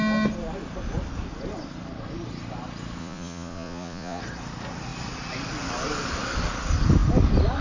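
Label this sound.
RC car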